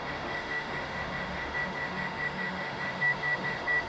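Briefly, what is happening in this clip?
Virgin Trains express train standing at the platform.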